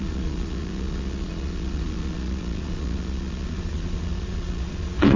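Steady low electrical hum with a background hiss, the noise floor of an old black-and-white video's soundtrack. Shortly before the end a sudden louder sound cuts in.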